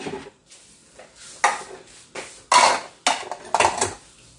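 Cookware clattering on a stovetop: several separate sharp knocks and clinks of pans and utensils, the loudest a little under three seconds in.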